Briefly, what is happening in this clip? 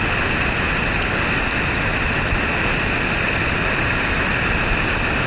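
Steady rushing of a trout stream riffle, fast water running over rocks, with a few soft low bumps along the way.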